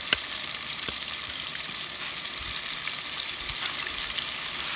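Food frying in hot oil in a deep-fryer pot, a steady sizzling hiss throughout, with a few light clicks in the first second or so.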